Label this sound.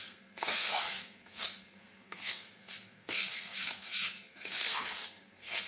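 spatula scraping pan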